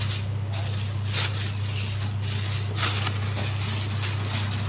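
Brief rustles of plastic food wrapping, three or so short ones, over a steady low hum.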